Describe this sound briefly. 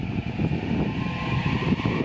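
Kintetsu 22600 and 22000 series limited-express electric train pulling away from a station.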